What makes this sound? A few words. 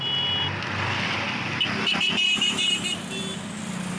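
backhoe loader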